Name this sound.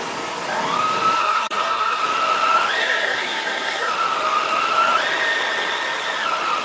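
vacuum cleaner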